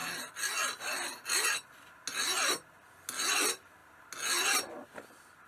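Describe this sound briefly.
Hand file rasping along the edge of a clamped high-carbon steel knife blade, first in separate slow strokes.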